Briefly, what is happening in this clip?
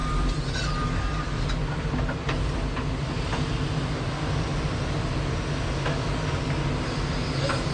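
Kobelco 350 excavator's diesel engine running steadily as the machine moves.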